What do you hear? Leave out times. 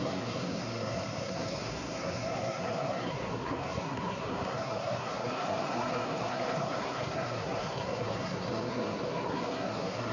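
Go-kart engines running steadily at track speed, heard from on board one kart: a continuous drone with a few held pitches that waver slightly.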